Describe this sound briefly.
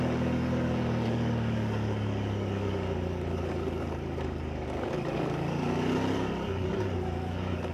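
Honda Africa Twin CRF1000L's parallel-twin engine under way, its revs climbing and dropping back again and again as the rider works the throttle and gears.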